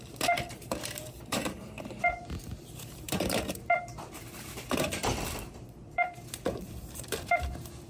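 Checkout barcode scanner beeping five times at uneven intervals as items are scanned. Between the beeps, items clatter and plastic bags rustle as they are bagged.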